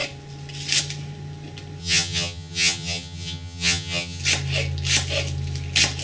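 Ceramic knife slicing green onion whites on a thin plastic cutting board: light, uneven cutting taps about two a second, over a steady low hum.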